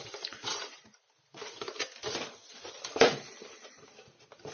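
A cardboard model-kit box being turned over in the hands and set down on the workbench: irregular rustling and light knocks, the loudest knock a little past three seconds in.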